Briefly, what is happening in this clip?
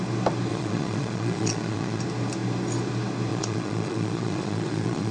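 Steady machine hum, such as a fan or kitchen appliance running, with a few faint small clicks over it.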